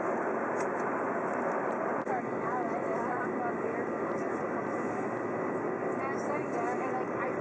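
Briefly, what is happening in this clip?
Steady cabin noise of an airliner in flight, an even roar of engines and rushing air, heard from inside the passenger cabin as the plane comes down low over the city on approach.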